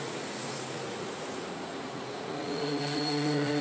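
Porsche Cayenne SUV pulling away from the curb, its engine note steady at first and then rising in pitch as it accelerates, starting about two and a half seconds in, over a hum of street traffic.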